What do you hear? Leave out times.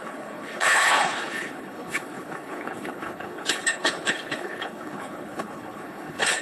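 A hand wrench working a nut on a bolt clamped in a bench vise, with no penetrant on the threads.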